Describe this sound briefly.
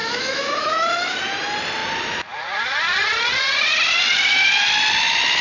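Meepo Hurricane Ultra electric skateboard's gear-drive motors whining as the board accelerates.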